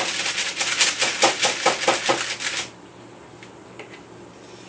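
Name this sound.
spoon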